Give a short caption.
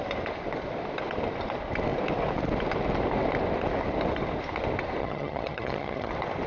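Speed skates on ice at speed: a steady rush of air over the moving microphone, with many sharp irregular clicks and scrapes of the blades striking and pushing off the ice.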